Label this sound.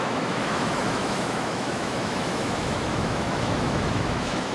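ocean waves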